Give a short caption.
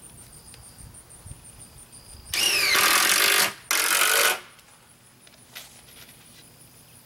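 Cordless drill run in five short bursts into a plywood panel, each one spinning up in pitch.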